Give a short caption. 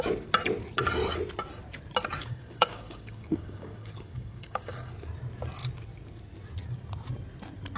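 Metal spoon scraping and clinking against a plate, again and again at an uneven pace, as the last grains of fried rice are gathered up from a nearly empty plate.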